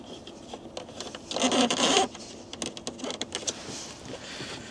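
Hands working plastic car interior trim and wiring, with a scratchy rub and scrape of plastic about two seconds in and faint small clicks around it.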